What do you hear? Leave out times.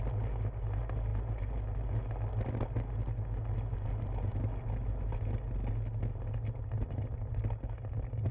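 Steady low rumble and buffeting from a bicycle riding over a brick-paved street, picked up by a handlebar-mounted GoPro: tyre and road vibration through the handlebars, with wind on the microphone. A few brief knocks stand out.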